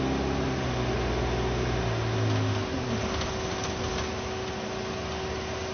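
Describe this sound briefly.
Inside an Alexander Dennis Enviro200 single-deck bus under way: the diesel engine runs steadily.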